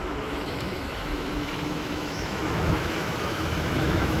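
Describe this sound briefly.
TNSTC bus's diesel engine pulling uphill, heard from inside the bus with road and wind noise through the open window.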